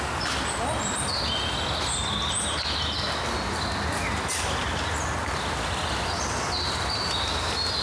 lots of bird activity in the park during first warm spring days. strollers walking here and there on a gravel path. bikes passing by.
Poznan, Poland, March 2014